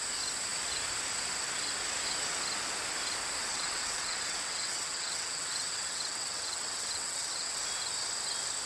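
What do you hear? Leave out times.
Meadow insects, crickets and the like, trilling steadily in even pulses.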